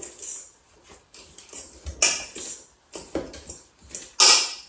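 A fork stirring shredded potato and onion in a stainless steel mixing bowl. It scrapes softly and clinks against the metal, with three louder ringing clinks about two, three and four seconds in, the last the loudest.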